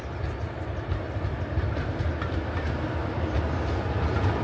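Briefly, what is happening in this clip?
Diesel locomotive hauling passenger coaches approaches and draws alongside. Its engine drone grows steadily louder, with the clicks of wheels running over rail joints.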